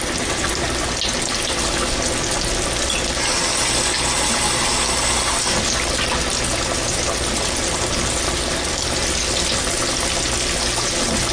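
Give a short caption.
Breaded salmon pieces deep-frying in a pot of hot oil.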